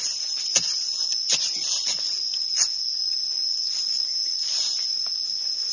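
A steady high-pitched insect chorus, with a hand tool striking and scraping into sandy soil in short irregular blows, several of them.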